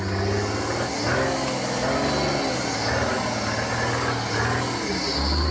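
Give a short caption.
Off-road vehicle's engine heard from inside the cab while driving over a rough dirt track, its revs dropping and rising again a couple of times.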